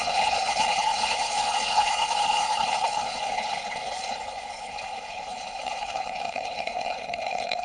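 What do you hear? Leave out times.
Gummy bear burning violently in molten potassium chlorate inside a borosilicate test tube: a loud rushing of gas and flame from the tube carrying a steady pitched note that sags slightly in pitch.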